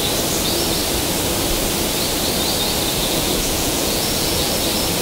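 Added outdoor nature ambience: steady background noise with faint, short high chirps now and then.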